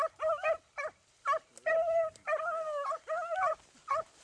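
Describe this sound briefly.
Beagles giving tongue on a rabbit trail. There are a few single barks.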